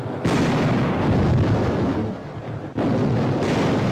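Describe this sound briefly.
Battle soundtrack.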